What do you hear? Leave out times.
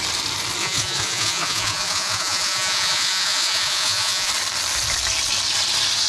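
Potatoes deep-frying in a saucepan of hot oil alongside a frying pan, a steady loud sizzle.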